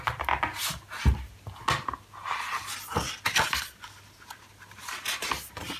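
Hardcover picture book opened by hand and its thick pages turned: a string of sharp clicks and short papery rustles.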